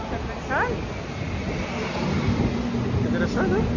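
Strong wind buffeting the microphone with a constant low rumble, while a woman and a man laugh and squeal over it in short rising cries.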